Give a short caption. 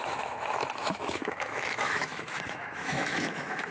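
Plastic packaging crinkling and rustling with many small crackles as hands rummage inside a cardboard wine kit box to pull out the grape bag.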